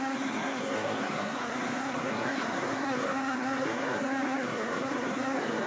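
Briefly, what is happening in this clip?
Steady machinery hum: an even rushing noise with a low, constant drone and fainter higher tones that do not change.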